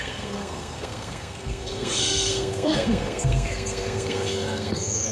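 Backyard songbirds calling and chirping, with one louder, longer call about two seconds in. A low steady hum sets in about halfway through.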